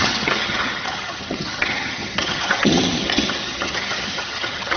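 Table tennis balls clicking off bats and tables: irregular sharp ticks through the hall, with a couple of duller knocks.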